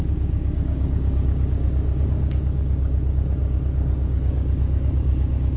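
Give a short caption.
Subaru WRX STi's turbocharged EJ257 flat-four idling through a newly fitted OBX stainless catback exhaust: a steady, even low pulsing. The owner suspects the exhaust is leaking at its poorly fitting flanges and slip joint.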